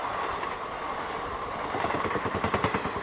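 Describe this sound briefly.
A passenger train passing at speed.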